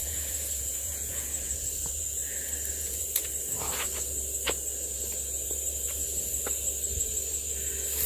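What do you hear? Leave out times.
Footsteps through cut grass and dry brush, with a few scattered crunches and snaps underfoot, over a steady high-pitched insect drone.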